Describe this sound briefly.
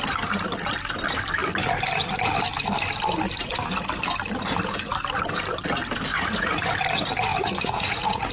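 A thin stream of water from a small tube splashing and trickling steadily onto toy vehicles and into the puddle around them, washing off wet sand.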